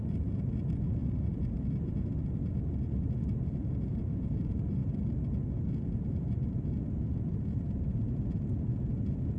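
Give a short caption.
Steady low roar of a Boeing 747 climbing after takeoff, its jet engines and rushing air heard from inside the passenger cabin.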